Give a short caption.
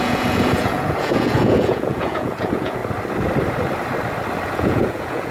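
Hyundai R210 hydraulic excavator's diesel engine running while the boom, arm and bucket are worked.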